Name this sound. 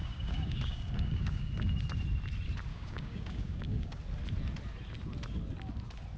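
footsteps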